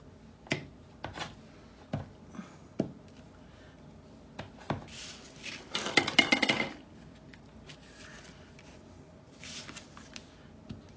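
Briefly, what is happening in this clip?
Light clicks and knocks of a clear acrylic stamp block and craft supplies being handled on a hard cutting mat.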